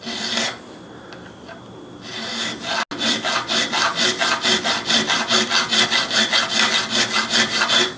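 Triangular file scraping across the top of a steel bolt, cutting the first groove of a pattern punch. One stroke comes just under half a second in; from about two and a half seconds in, quick, even back-and-forth strokes follow, several a second.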